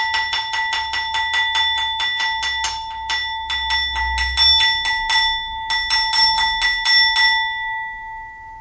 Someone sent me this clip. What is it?
Sound effects > Other
Glass applause 5
FR-AV2, Rode, clinging, applause, Tascam, indoor, wine-glass, individual, single, stemware, person, cling, solo-crowd, glass, NT5, XY